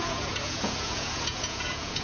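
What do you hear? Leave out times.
Food frying in hot oil at a street-food stall, a steady sizzle.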